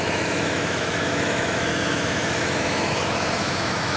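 Tractor diesel engine running at a steady speed, an even drone with no change in pitch.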